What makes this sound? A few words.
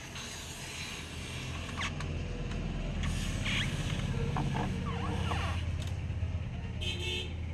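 road traffic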